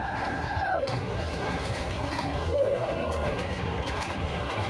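Passenger train running across a steel truss bridge: a loud, steady rumble of the wheels on the rails. A long held tone drops away about half a second in, and a shorter one sounds near the middle.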